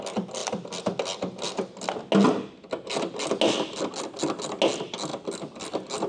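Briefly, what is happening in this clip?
Hand ratchet clicking as a bolt is worked loose, with metal scraping between the clicks. A few scattered clicks come first.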